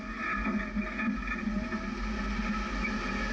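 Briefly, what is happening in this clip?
A Jeep's engine and drivetrain running steadily while it crawls along a sandy track at low speed.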